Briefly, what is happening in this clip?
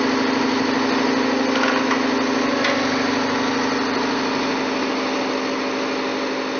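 Diesel engine of a Liebherr wheeled excavator running steadily.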